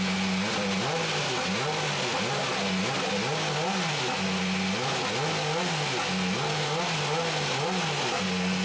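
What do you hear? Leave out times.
Dallara SF14 Super Formula car's Toyota 2-litre turbocharged four-cylinder engine warming up. It holds a steady idle broken by repeated throttle blips, the revs rising and falling.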